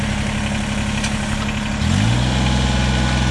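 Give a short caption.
Kubota BX23S compact tractor's three-cylinder diesel engine running.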